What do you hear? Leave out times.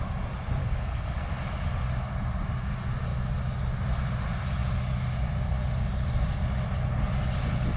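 Narrow-gauge sugarcane train.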